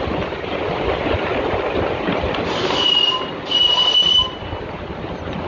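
Miniature steam locomotive's whistle giving two short blasts about two and a half seconds in, a high steady tone with a hiss of steam, sounded for a whistle board. Underneath, the steady rumble of the train running along the track.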